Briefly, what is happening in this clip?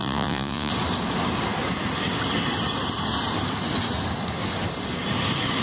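Double-stack container well cars of a freight train rolling past close by: steel wheels on rail making a steady noise that does not let up.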